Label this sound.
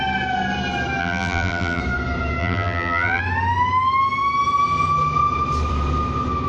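siren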